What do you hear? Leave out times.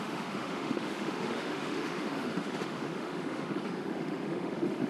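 Ride-on miniature railway train rolling along its track with a steady rumble and clatter, heard from a passenger car.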